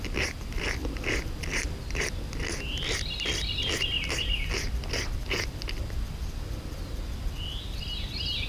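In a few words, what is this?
bird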